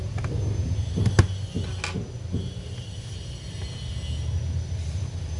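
Steady low background hum with a few sharp clicks and light knocks from hands and small parts handled on an opened laptop chassis, the loudest click about a second in.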